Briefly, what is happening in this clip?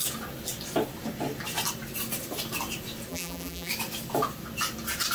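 Toothbrush scrubbing a cockapoo's teeth in short bursts of brushing strokes, with pauses between.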